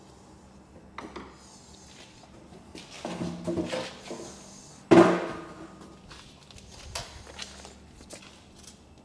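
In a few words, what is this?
knock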